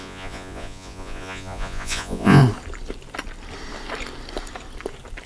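Close-miked chewing and biting of baked pastry, with many small wet mouth clicks and crackles and one louder sound about two seconds in.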